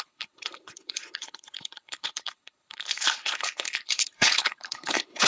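Foil wrapper of a trading-card pack being torn open and crinkled by hand: a quick run of crackles and rustles, with a few louder bursts in the second half.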